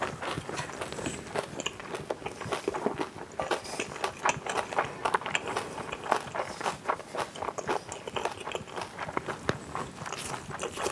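Close-miked chewing of cockle bibimbap with raw greens and chili peppers: a dense run of small wet crunches and mouth clicks, with a wooden spoon scooping in the bowl.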